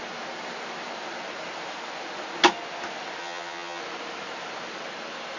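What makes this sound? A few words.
tambour door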